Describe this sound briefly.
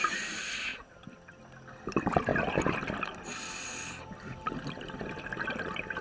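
Scuba diver breathing underwater through a regulator: bursts of bubbling with short hisses between them.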